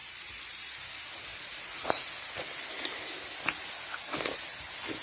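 A steady high-pitched chorus of forest insects, with soft scattered footsteps on the forest floor.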